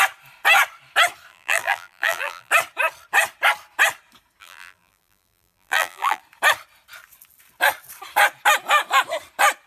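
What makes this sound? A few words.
dog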